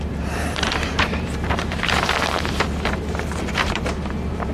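Outdoor street ambience with a steady low hum, broken by scattered sharp clicks and rustles, including a quick flurry of clicks about two seconds in.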